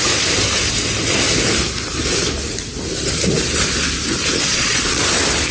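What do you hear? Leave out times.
Rustling and crunching of dry leaf litter and brush, coming and going irregularly.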